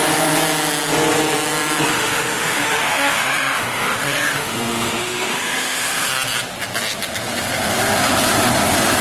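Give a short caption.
Engines of a pack of 270 micro sprint cars running together on a dirt oval, their revs rising and falling as the cars circle the track.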